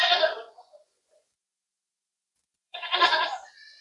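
Gulabi Hyderabadi goat bleating twice: a loud call at the start lasting about a second, then a shorter one about three seconds in.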